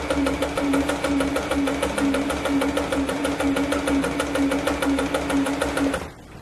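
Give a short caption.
Olimatic 4000 household electric sewing machine running at steady speed while sewing a test seam.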